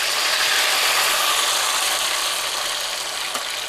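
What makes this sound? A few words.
frying vegetables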